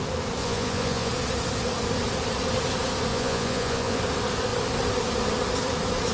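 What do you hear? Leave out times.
Steady buzzing of a large number of honeybees in flight, swarming over and feeding on leftover crushed honeycomb and spilled honey after honey pressing.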